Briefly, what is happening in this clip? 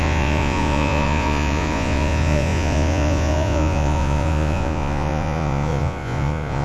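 JCB 3DX backhoe loader's diesel engine running steadily as the machine drives and works soil with its front bucket.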